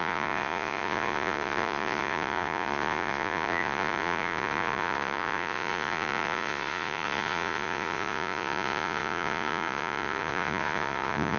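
Komatsu PC130 excavator's diesel engine running steadily under load as the boom and arm move and the upper body swings. A few brief low bumps come near the end.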